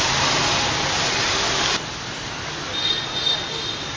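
Steady city street noise with traffic hum, which cuts off suddenly about halfway through to a quieter, even outdoor hum; a faint high thin tone sounds for about a second near the end.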